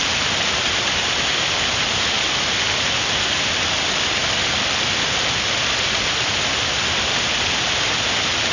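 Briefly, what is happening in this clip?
A small waterfall, creek water spilling over a rock ledge, making a steady rushing hiss. The sound is bright and high with little low rumble, and it does not change.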